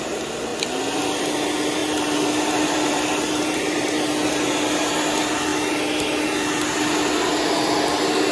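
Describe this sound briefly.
Hand-held hair dryer running steadily.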